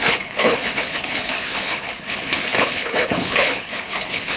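A thin plastic bag crinkling and rustling as it is handled, in a steady run of small irregular crackles.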